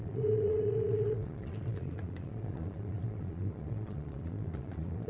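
Telephone ringback tone of an outgoing call: one steady ring of about a second, then a brief start of a second ring near the end, over a steady low hum.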